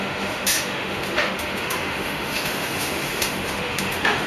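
Scattered sharp clicks and light taps of a screwdriver, small screws and hand tools being handled on a workbench, about six in all, over a steady hiss and low hum.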